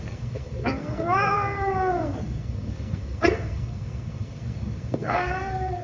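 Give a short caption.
An angry domestic cat guarding its toy ball against a reaching hand.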